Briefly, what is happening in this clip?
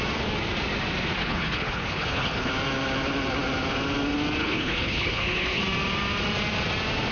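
Racing kart engine heard from on board at speed, its pitch dropping and climbing again several times as the revs fall for corners and rise on the straights.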